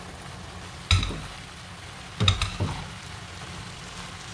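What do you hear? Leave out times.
Corn frying in butter, sizzling steadily in a non-stick pan while cooked rice is added and stirred through with a silicone spatula.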